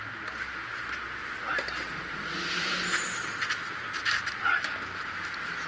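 Tennis play on an outdoor clay court: a few scattered sharp knocks of ball and racket over a steady background hiss, the loudest about four and a half seconds in.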